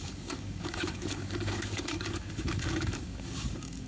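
Plastic toy cars clattering and knocking together in a pail as it is handled and carried, a run of irregular clicks.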